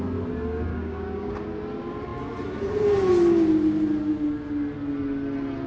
Scratchers Ln, West Kingsdown, Longfield, UK - British Superbikes 2005 ... FP1 ...
British Superbikes 2005 ... FP1 ... Audio Technica one point mic ...
26 March 2005